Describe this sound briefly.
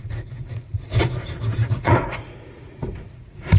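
Kitchen knife cutting a Korean radish on a plastic cutting board.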